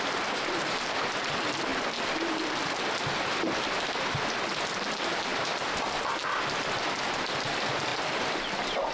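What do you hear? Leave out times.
Slabs of tofu frying in hot oil in a nonstick pan: a steady sizzle.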